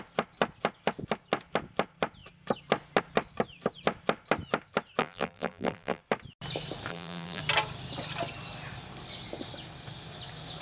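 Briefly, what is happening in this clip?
Cleaver chopping garlic on a wooden chopping board: about a dozen separate strikes, each with a short ring.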